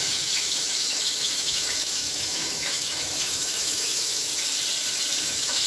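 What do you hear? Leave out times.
Round eggplant slices shallow-frying in hot oil in a kadai: a steady sizzling hiss.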